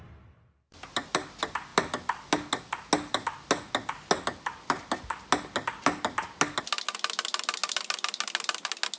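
Solo table tennis rally, with the ball played against the folded-up upright half of the table: sharp clicks of ball on bat and table, about four a second. About two-thirds of the way through, the clicks turn brighter and quicker. A brief low rumble comes before the rally starts.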